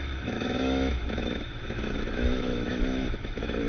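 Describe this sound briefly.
Dirt bike engine revving up and easing off again and again as the rider works the throttle and gears along the trail, over a steady low rumble of wind, with stones scraping and clattering under the tyres.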